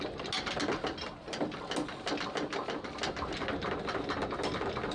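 Catamaran's anchor windlass running, with the chain clanking and clicking irregularly over a steady motor hum as it is hauled in while a snorkeler frees it from a rock.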